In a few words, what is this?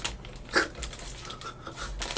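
plastic wrapper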